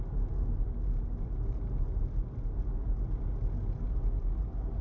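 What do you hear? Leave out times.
Car driving at steady speed, heard from inside the cabin: a steady low rumble of engine and tyres on the road.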